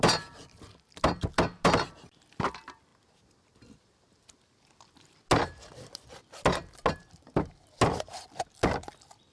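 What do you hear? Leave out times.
Heavy cleaver chopping a raw chicken into pieces on a thick round wooden chopping board.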